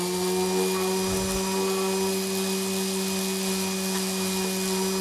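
Electric random orbit sander running steadily at one pitch, sanding a dovetailed cedar box.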